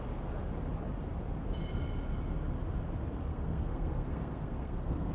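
Steady outdoor city background noise with a deep low rumble, as of distant traffic. About two seconds in, a short high-pitched tone with overtones sounds for under a second.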